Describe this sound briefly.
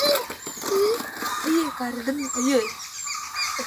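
People's voices making short exclamations and wordless vocal sounds, rising and falling in pitch.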